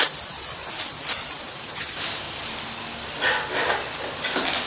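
Objects being handled on a tabletop: one sharp click just after the start, then a few soft, brief rustles and scrapes over a faint steady hiss.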